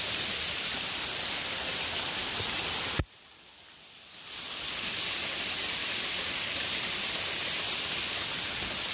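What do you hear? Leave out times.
Steady rush of falling water at Lulumahu Falls.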